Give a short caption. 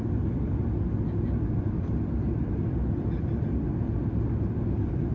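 Steady low cabin noise inside a Boeing 737-800 descending on approach: airflow over the fuselage and the CFM56-7B engines.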